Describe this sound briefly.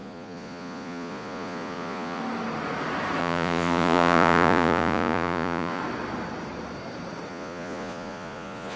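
Petromax-style Chinese kerosene pressure lantern burning with a steady hiss.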